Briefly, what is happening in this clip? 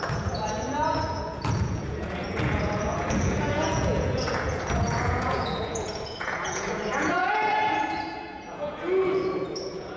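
Basketball being dribbled and passed on a hardwood-style court in a large echoing sports hall, with repeated ball bounces and players' calls and shouts throughout.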